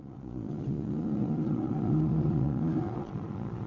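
BMW M4's twin-turbo inline-six heard from inside the cabin, pulling away gently under a throttle held back by an app-controlled pedal box in its power-limiting mode. The engine note grows louder over the first two seconds, climbs a little in pitch, and eases off slightly near the end.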